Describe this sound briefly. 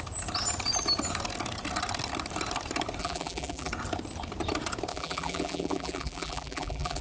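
Hand-cranked metal meat grinder being turned, a fast run of small clicks and squelches as meat is forced through the plate.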